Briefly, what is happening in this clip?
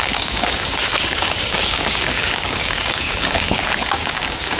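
Wild boars feeding on scattered maize.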